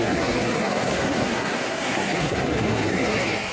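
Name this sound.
sea waves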